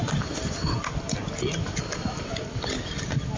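Footsteps on stone steps as people climb: irregular light taps and scuffs of shoes on stone, with faint voices in the background.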